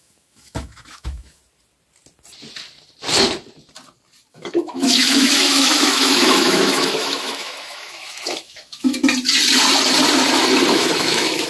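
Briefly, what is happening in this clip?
Scattered knocks and rustles of dry sticks and dried dung cakes being dropped into a tandoor oven.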